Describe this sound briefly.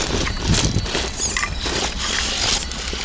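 Axial XR10 RC rock crawler scrabbling over rock: irregular clicks, scrapes and knocks from its tyres and chassis on the stones.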